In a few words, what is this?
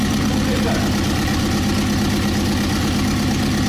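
car engine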